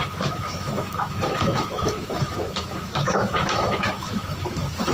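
Scattered light taps and shuffles of weaned lambs' hooves on a slatted wooden pen floor.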